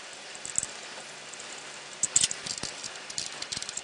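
Scattered light metal clicks and taps from a brake line fitting being threaded into a motorcycle's front brake caliper and worked with an open-end wrench, with a short cluster of clicks a little before two and a half seconds in.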